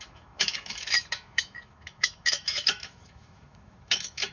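Ratchet wrench clicking on a front brake caliper bolt, in irregular bursts of sharp metallic clicks, with tools clinking.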